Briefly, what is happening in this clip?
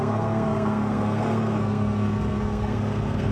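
Motorboat engine running steadily at speed while towing a banana boat, with water rushing past the hull.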